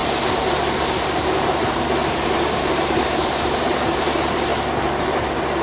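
Gravity-feed paint spray gun hissing as it sprays paint onto a steel frame. The hiss is bright from just after the start until about four and a half seconds in, when the trigger is released, over a steady mechanical drone.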